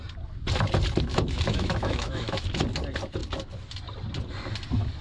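A tuna spike being driven and worked into a bluefin tuna's head on a fiberglass boat deck: a run of short knocks, taps and scrapes over a steady low rumble.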